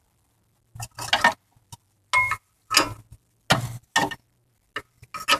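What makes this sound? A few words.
pliers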